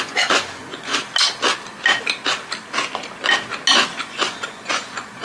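Close-up crunching and chewing of raw bell pepper, a run of irregular crisp crackles and wet clicks at different loudness. Near the end, a wooden spoon scoops rice from a ceramic bowl.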